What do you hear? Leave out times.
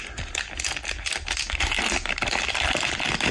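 Panini Contenders trading-card pack wrapper crinkling and crackling as it is torn open by hand.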